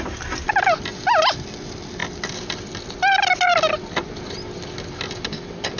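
A dog whining in a few short, high, wavering whimpers, the longest about three seconds in.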